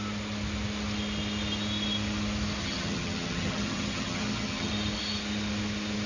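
Steady electric machine hum, a constant low drone with no change in pitch.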